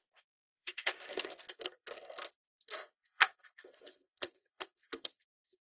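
Small metal magnetic balls clicking and clattering against each other as a strip of them is handled and flexed: a dense rattle starting about a second in, then a handful of single sharp clicks near the end.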